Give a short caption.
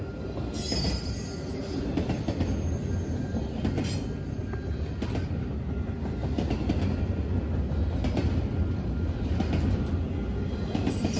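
Double-stack intermodal container train rolling past at close range.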